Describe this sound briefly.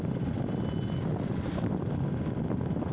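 Motorcycle riding at a steady speed on a paved road: a constant rush of wind on the microphone mixed with engine and road noise.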